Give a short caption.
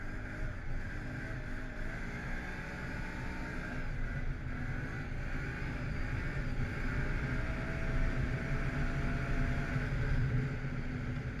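ATV engine running at riding speed, its pitch rising and falling with the throttle.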